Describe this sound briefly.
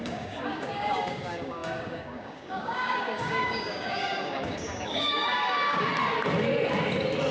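Volleyball serve and rally in a gym: sharp smacks of hands on the ball.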